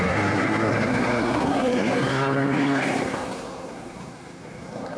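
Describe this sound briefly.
Scania semi-truck's diesel engine running as it pulls a container trailer past at close range.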